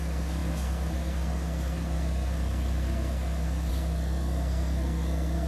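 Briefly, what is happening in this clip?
Peugeot 206's four-cylinder engine idling steadily at about 1,000 rpm, running evenly now that its shorted engine wiring harness has been repaired.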